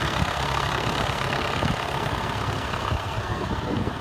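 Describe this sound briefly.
Vintage tractor engine running steadily at low speed as it drives over a bumpy gravel drive, with sharp clanks and knocks from the loaded front lift and pallet.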